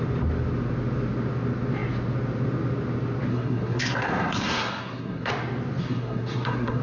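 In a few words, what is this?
metal clanking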